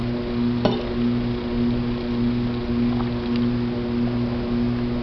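A metal fork clinks once sharply against a plate about half a second in, followed by a couple of fainter taps while forking macaroni salad. A steady low electrical hum runs underneath.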